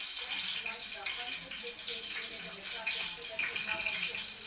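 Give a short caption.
Rolled pork chop morcon frying in hot oil in a pan, a steady sizzle throughout.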